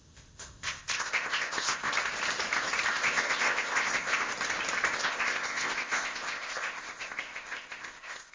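Audience applauding after a jazz piece ends: the last low note fades out, then clapping breaks out about a second in, holds, tapers off and cuts off suddenly near the end.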